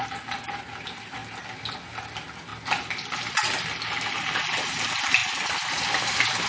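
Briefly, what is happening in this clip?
Chicken pieces sizzling in hot oil in a frying pan.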